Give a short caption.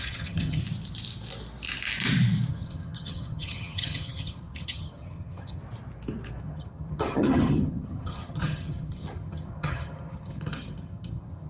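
A paper dollar bill being folded and creased by hand: irregular crinkling and rustling of the banknote.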